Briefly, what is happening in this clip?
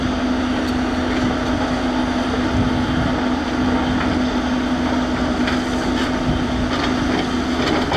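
Volvo EC210B crawler excavator working in landfill refuse: the diesel engine runs under load at a steady pitch, with scattered knocks and crunches as the bucket handles waste.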